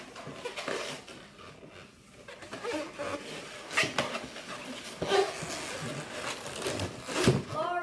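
Latex twisting balloons rubbing and squeaking against each other and against the hands as a balloon animal is handled and twisted: irregular short rubs and squeaks that get busier after a few seconds, the loudest near the end.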